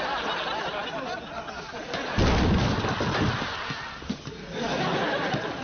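Sitcom studio audience laughing. About two seconds in, a sudden louder, heavy thump cuts in for about a second while the laughter carries on.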